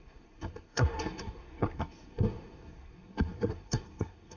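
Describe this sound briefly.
Keys being pressed: a dozen or so faint, irregular clicks and taps.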